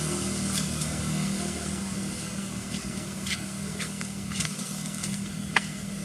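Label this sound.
engine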